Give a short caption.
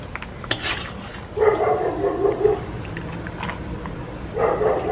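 A dog barking in two quick runs of several barks.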